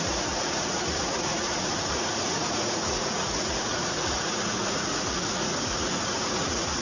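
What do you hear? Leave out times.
Pressurised water rushing through the cistern's open float-valve inlet, with a fine spray hissing from a small pipe fitting on the valve: a steady, even rushing hiss that does not change.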